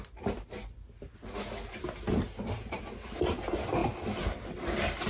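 Hands rummaging through a cardboard box of yarn and kits: rustling of packaging and contents with a few soft knocks.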